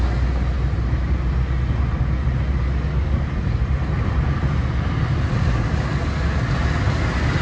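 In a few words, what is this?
vehicle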